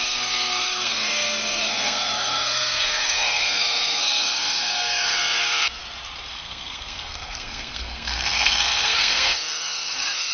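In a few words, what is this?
angle grinder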